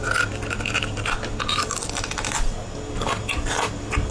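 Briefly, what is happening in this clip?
Close-miked eating of bone marrow from roasted bone sections: chewing and sucking at the bone, with many irregular sharp, wet mouth clicks and smacks.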